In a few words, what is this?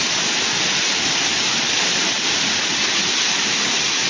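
waterfall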